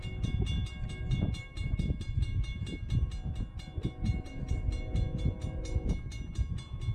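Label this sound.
train horn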